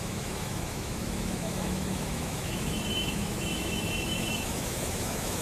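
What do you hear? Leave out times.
Floodwater churning and splashing as a city bus ploughs through it, pushing a bow wave, with the bus's diesel engine running low underneath.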